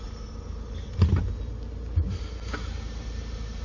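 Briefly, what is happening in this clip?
A 2007 Ford Edge's brake pedal is pressed with the engine running. A steady low hum runs throughout, with three short knocks from the pedal and booster.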